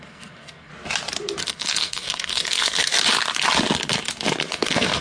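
Foil wrapper of a football trading-card pack being torn open and crinkled by hand, a dense crackling that starts about a second in.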